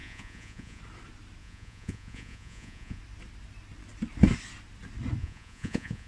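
Mostly quiet room tone with a few faint handling sounds of card roof pieces being held and pushed together by hand; one brief, louder handling noise comes about four and a half seconds in.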